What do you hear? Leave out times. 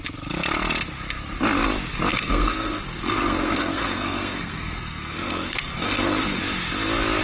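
Off-road dirt bike engine revving up and down over and over as it is ridden.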